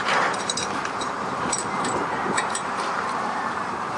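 A few sharp, irregular metallic clicks of a wrench on the propeller shaft's nut as it is worked, with the propeller braced against turning by a wooden block.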